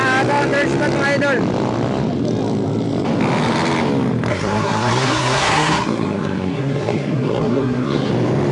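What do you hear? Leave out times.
Several small dirt-bike engines revving and accelerating, their pitch climbing and dropping again and again as the bikes race. Voices are mixed in.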